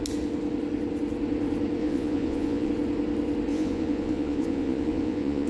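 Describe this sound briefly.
Sir Meccanica WS2 portable line boring machine's drive running with a steady hum.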